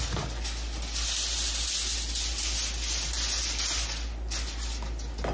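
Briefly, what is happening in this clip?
Kitchen-counter handling noises.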